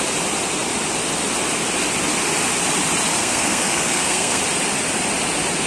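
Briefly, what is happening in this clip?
Fast spring-fed stream rushing white over rocks and small drops in a stone-walled channel: a steady, even rush of water.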